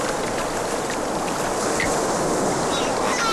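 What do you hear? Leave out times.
Recorded ocean surf washing steadily.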